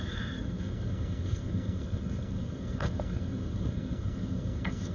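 Fingertip taps on a smartphone touchscreen while entering a password: a few faint ticks, one sharp click about three seconds in, and a couple more near the end, over a faint low steady hum.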